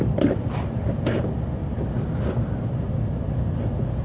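A few faint light clicks from handling a foam-cup calorimeter and the thermometer through its lid, all within the first second and a half, then quiet room tone.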